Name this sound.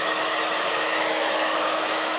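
hair dryer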